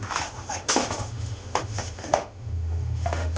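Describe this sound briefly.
Plastic skincare bottles and tubes clicking and knocking against each other and a cardboard box as they are handled, with packaging rustling: irregular sharp clicks over a low steady hum.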